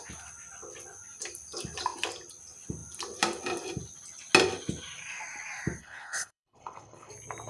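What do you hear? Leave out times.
Diced raw potatoes sliding off a plate and dropping into a steel saucepan of water: a run of small splashes and plops.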